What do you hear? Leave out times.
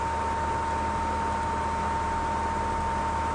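Steady hiss and low hum with a constant high-pitched whine, like electrical noise on the recording.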